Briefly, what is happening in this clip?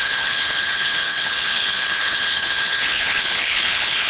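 Benchtop belt sander running with a steady whine while a steel axe head is pressed against the abrasive belt, a continuous grinding hiss.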